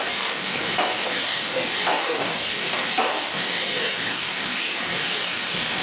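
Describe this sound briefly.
Semi-automatic tray sleeving machine running with a steady hiss.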